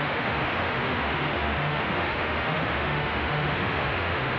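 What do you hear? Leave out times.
Racal RA-17 shortwave receiver putting out steady hiss and static while tuned to a very weak 15140 kHz signal, the broadcast voice faded down into the noise.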